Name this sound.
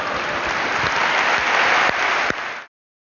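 applause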